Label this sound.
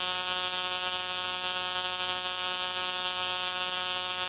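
mains hum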